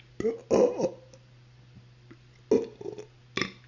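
A man burping, the loudest and longest burp about a second in with a falling pitch, with a few short mouth sounds after it.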